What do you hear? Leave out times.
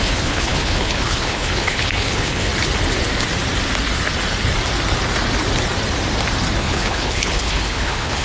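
Steady rain falling, with an occasional sharper drop striking nearby.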